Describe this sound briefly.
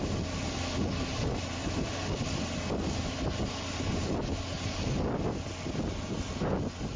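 Caterpillar 330D hydraulic excavator's diesel engine running steadily with a constant low hum while it works. Wind buffets the microphone in irregular gusts.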